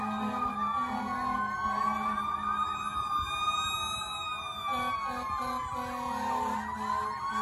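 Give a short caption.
Several emergency-vehicle sirens sounding at once from passing fire engines and police vehicles: overlapping wails and a fast yelp, broken up by repeated air-horn blasts.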